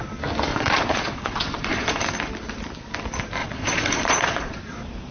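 Soft rustling and crinkling of cardboard and plastic packaging being handled, with a sharper rustle about half a second in and another about four seconds in.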